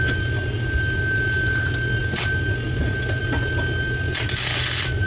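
Arc welder tack-welding a new steel strip onto the bottom of a steel door: a brief crackle of the arc about two seconds in and a longer crackle of under a second near the end, over a steady low hum.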